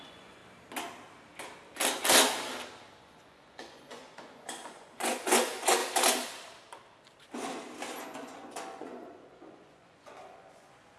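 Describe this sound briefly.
Stainless-steel sheet cover being unfastened and lifted off the side box of a cashew cutting machine. Metal clatters and scrapes in three loud spells, between them quiet. The machine is not running.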